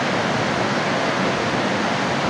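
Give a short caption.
Steady rain falling: an even hiss that does not change.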